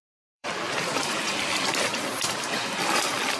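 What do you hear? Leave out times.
Steady outdoor background hiss with scattered light clicks and crackles, typical of a small animal shifting on dry leaf litter.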